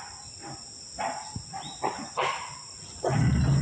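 Dholes (Indian wild dogs) giving short, sharp yelping calls as they mob a tiger, the loudest call about two and a half seconds in. A steady high insect drone runs underneath, and a fuller, low-pitched sound joins near the end.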